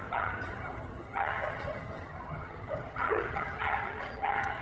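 A dog barking about five times in short, sharp barks while running an agility jumpers course.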